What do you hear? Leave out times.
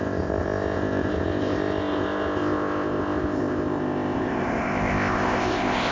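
A heavy diesel truck passes close.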